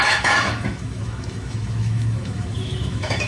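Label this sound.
stirring pan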